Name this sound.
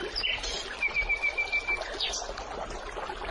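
birds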